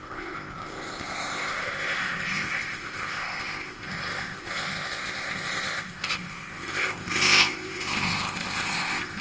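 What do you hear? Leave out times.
Quad bike engine running hard, heard from a camera mounted on the machine, its pitch rising and falling with the throttle under a rushing noise. Several sharp knocks come through it.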